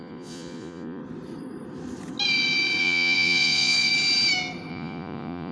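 An electric locomotive's high-pitched whistle sounds once for about two seconds, starting a little over two seconds in, over the steady low rumble of the approaching train.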